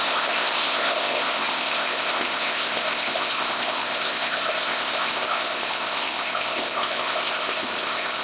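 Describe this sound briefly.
Steady rush of running water, unchanging throughout.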